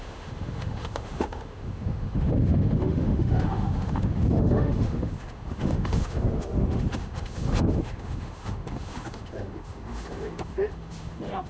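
A cardboard case of bottles being handled in a car's cargo area: irregular heavy thuds and knocks as it is set down and the bottles are moved around in it, the loudest about two and a half and four and a half seconds in, with a sharp knock about seven and a half seconds in.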